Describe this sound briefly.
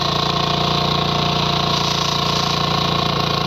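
Shrachi walk-behind power weeder's engine running steadily under load as the machine tills soil to form ginger beds.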